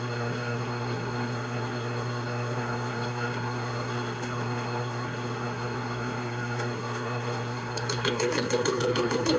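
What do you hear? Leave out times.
Machine tool cutting an aluminum brake caliper bracket: a steady motor hum throughout.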